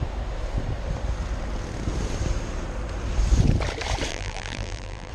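Wind buffeting an outdoor microphone, a steady low rumbling haze. About three and a half seconds in comes a brief, louder burst of rustling and scuffing.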